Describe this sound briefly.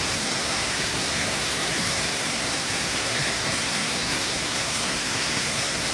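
Sekinoo Falls, a wide waterfall pouring in several streams into a plunge pool, with rapids over boulders below it: a steady, unbroken rush and hiss of falling water.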